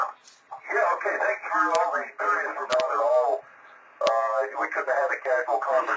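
A voice coming through an amateur radio receiver, narrow and thin-sounding, in two stretches of talk with a short gap between and a few sharp clicks.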